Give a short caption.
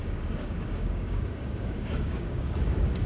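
Diesel semi-trucks running at low speed or idling: a steady low engine rumble with traffic noise. The sound changes abruptly a few times where short clips are cut together. In the first part a steady low hum is held.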